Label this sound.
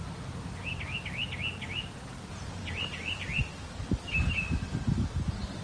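songbird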